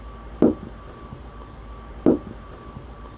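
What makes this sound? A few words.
knock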